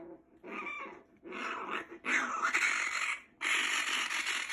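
Young raccoon giving a run of harsh, raspy cries while being rubbed dry in a towel after a bath, the later cries longer. This is the protest of an upset animal being handled.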